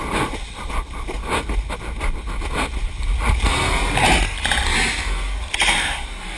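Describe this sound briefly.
Ocean shorebreak churning and crashing, heard from a GoPro in the surf: a constant low rumble with many short splashes and knocks of water against the camera.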